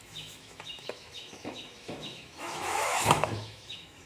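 A metal spoon clinks sharply once against a wok near the end, after scattered small clicks and a rush of noise that swells and fades over about a second in the middle; faint bird chirps sound in the background.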